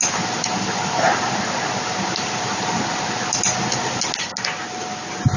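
Irregular sharp clicks and taps from working a laptop's controls, about a dozen spread unevenly, the loudest about four seconds in, with a short dull thump near the end.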